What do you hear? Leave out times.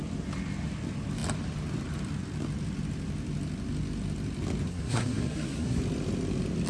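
BMW S1000RR-family superbike engines, inline-fours with Akrapovic exhausts, running over a steady low rumble.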